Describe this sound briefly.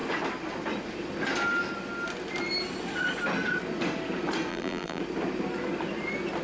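Loose hopper wagons rolling slowly along yard tracks: a steady rumble of wheels full of clanks and knocks, with brief high-pitched wheel squeals.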